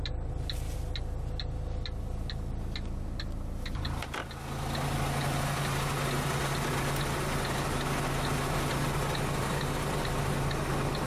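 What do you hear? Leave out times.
A 2008 Iveco Stralis 500's 13-litre six-cylinder diesel idles while the hazard-light relay ticks steadily.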